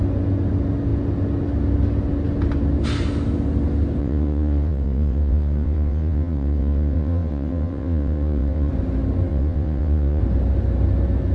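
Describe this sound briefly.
Volvo B7TL double-decker bus's six-cylinder diesel engine and drivetrain heard from on board.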